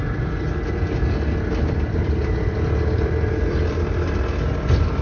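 Ride-on miniature electric train running along its track, heard from inside its cab: a steady low rumble of wheels and motor.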